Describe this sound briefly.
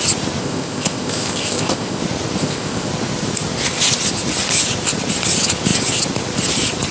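Soft, scratchy rustling of wool yarn being worked with a crochet hook by hand, in short spells, with a few light sharp clicks of the hook and handling.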